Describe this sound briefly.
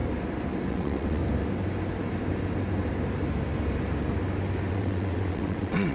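Steady road and engine noise inside a moving taxi's cabin: a low drone under a rush of tyre and wind noise, with a couple of brief clicks.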